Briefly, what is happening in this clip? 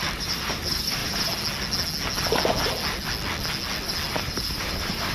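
Wind and river-water noise on the microphone.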